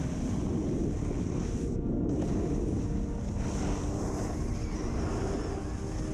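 Steady wind noise buffeting an action camera's microphone at riding speed, over the low rumble and scrape of a board sliding on packed, groomed snow.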